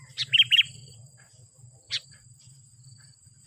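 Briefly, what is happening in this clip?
Sooty-headed bulbul calling.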